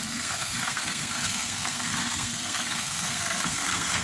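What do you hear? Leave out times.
Thin black plastic bag crinkling and rustling as a kitten bites, paws and drags it, with scattered crackles.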